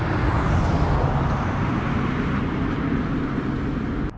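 A low rumble with a steady engine hum, the kind made by passing traffic, growing louder about half a second in and cutting off suddenly near the end.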